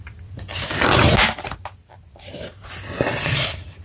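A picture book's paper page being turned: a rustling swish with a sharp snap about one and a half seconds in, then a softer paper rustle about three seconds in.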